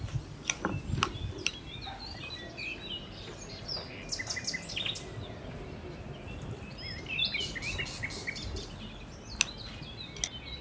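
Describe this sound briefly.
A metal spoon clinks and scrapes now and then against a ceramic bowl and plate as a chunky, wet chopped-garlic and chili sauce is stirred and spooned out. Birds chirp throughout.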